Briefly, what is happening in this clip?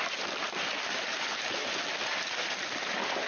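Hail pelting a swimming pool and the concrete deck and lawn around it: a dense, steady patter of countless small hits and splashes.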